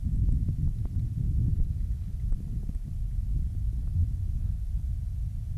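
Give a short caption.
Low, uneven rumble on a small action camera's built-in microphone as the camera moves.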